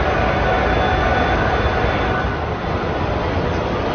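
Model train running on a layout's track: a steady rumble of wheels rolling on rail, over the murmur of a large hall.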